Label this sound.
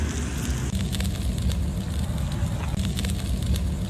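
charcoal grill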